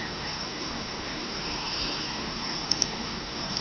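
Two quick clicks of a computer mouse about three seconds in, then a fainter single click near the end, over faint room hiss.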